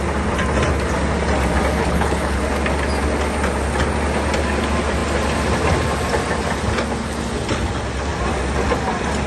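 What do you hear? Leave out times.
Shantui crawler bulldozer's diesel engine running steadily, with the clatter of its steel tracks.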